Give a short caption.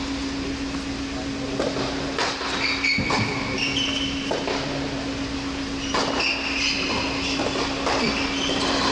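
Tennis balls being struck and bouncing on an indoor hard court, irregular sharp knocks with short high squeaks of tennis shoes on the court surface. A steady hum runs underneath.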